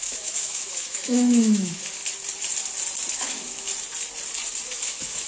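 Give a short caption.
Macaroni and stewed meat frying in a pan, a steady sizzle and crackle.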